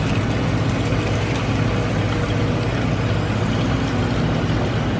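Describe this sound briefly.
The FS-Sugar ETL sugarcane juicer's two-horsepower electric motor and gearbox running steadily, driving its stainless steel rollers with a constant hum.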